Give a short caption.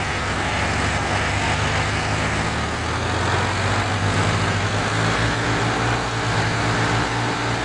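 Diesel tractor engines running steadily under load as an Eicher 5660 drags a loaded trolley slowly through deep mud.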